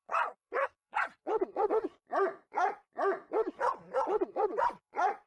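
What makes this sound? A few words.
dog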